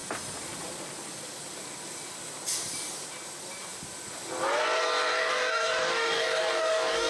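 Nickel Plate Road 765, a Lima-built 2-8-4 Berkshire steam locomotive, sounds its chime whistle about four and a half seconds in: one long, loud chord of several notes that slides up slightly as it opens and is held to the end. Before the whistle there is only a low steady hiss.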